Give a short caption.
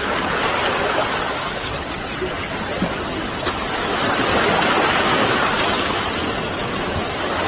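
Surf from a rough sea breaking on a sandy beach and washing up the shore.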